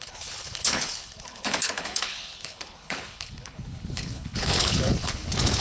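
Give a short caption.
Airsoft rifles firing.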